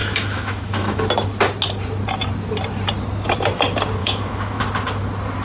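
Scattered light clicks and taps of small metal parts being handled as a cast aluminium wall lantern's fittings and brass screws are put on by hand. The sharpest tap comes a little before three and a half seconds in.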